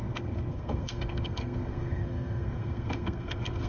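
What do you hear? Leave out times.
Irregular plastic clicks and clatter from a toy car wash's hand crank and water-tank mechanism being turned by hand.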